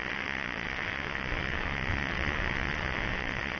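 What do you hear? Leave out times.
Steady outdoor background hiss.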